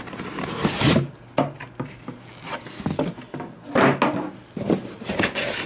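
Cardboard packaging being handled: flaps and inserts of a shipping box scraping and knocking as a hand pushes them aside, with the loudest scrape about four seconds in.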